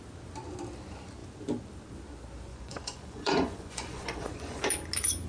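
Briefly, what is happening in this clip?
Small metal parts and tools clinking and knocking a handful of times.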